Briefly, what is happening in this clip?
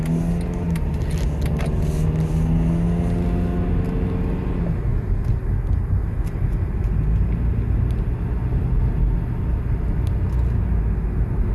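Car cabin noise while driving: a steady low rumble of engine and tyres on the road.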